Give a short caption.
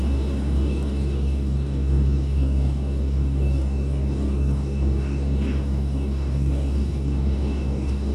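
Steady drone of an aircraft's engines in flight soon after takeoff: a deep, unbroken hum with a faint high whine above it.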